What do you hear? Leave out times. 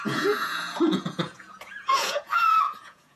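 People laughing in several short bursts.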